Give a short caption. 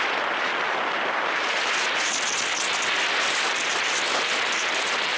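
Wind rushing over the microphone of a camera carried on a moving scooter.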